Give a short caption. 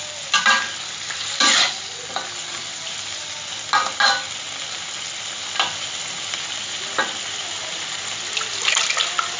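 Sliced jengkol frying in spice paste in a metal wok, sizzling steadily.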